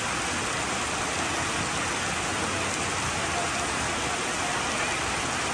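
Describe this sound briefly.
Steady, even hiss of noise with no rhythm or distinct impacts.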